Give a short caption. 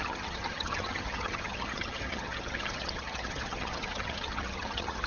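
Creek water running steadily over rocks.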